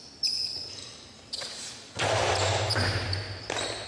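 Jai-alai ball striking the fronton's walls and floor: a few sharp knocks that ring on in the court. The loudest comes about two seconds in.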